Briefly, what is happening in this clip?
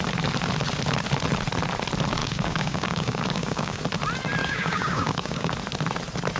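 A herd of horses running, a dense continuous patter of hoofbeats.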